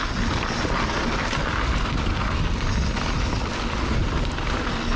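Mountain bike rolling fast over a dirt trail: tyres crunching on dirt and gravel, with scattered clicks and rattles from the bike and a steady low rumble of wind on the microphone.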